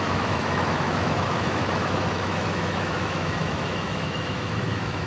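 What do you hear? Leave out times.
Tractors and cars driving past in a steady stream on a wet road: continuous engine and tyre noise.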